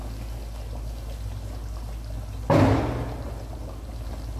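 Thick chicken curry gravy boiling in a pot, bubbling faintly. About two and a half seconds in comes one sudden, much louder wet sound that fades over about a second.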